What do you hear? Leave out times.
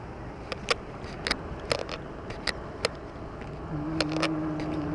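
Road traffic noise with sharp, irregular clicks and knocks.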